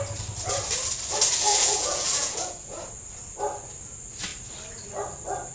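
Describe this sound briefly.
A dog barking and yipping in short, repeated calls, often in pairs, with two louder stretches of hissing noise.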